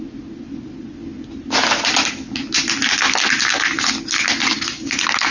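Crinkling of a small sealed plastic-foil toy packet being handled, beginning about one and a half seconds in as dense, irregular crackles that get louder near the end.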